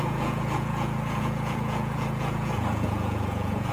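Go-kart's small engine running steadily as the kart drives along. About three seconds in, its note drops for about a second, then picks back up.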